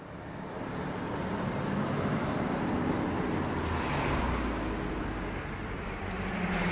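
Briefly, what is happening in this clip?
Road traffic: vehicles passing.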